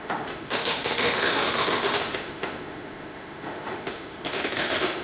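Hands fumbling inside an opened 27-inch iMac for the adhesive strip that holds the bottom of the screen: dry scratching and rustling, one longer spell starting about a second in and a shorter one near the end.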